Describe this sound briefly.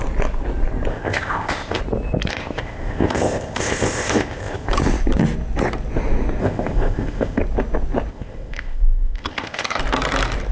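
Close-miked eating: bites into crumb-topped cream puffs and chewing, with crackly crunches from the crumbly crust and soft mouth sounds.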